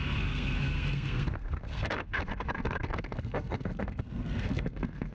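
Motorcycle engine running at speed with wind noise on the onboard camera. About one and a half seconds in, this gives way to a rapid, irregular run of knocks, clatter and scraping as the bike crashes and goes down.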